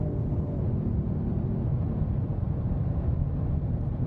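Jaguar F-Type's supercharged 3.0-litre V6 under throttle, heard from inside the cabin. Its note drops in pitch about a second in and gives way to a steady low drone of engine and road noise.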